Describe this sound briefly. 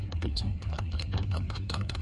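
A small screwdriver driving a screw into a brass cabinet lock housing.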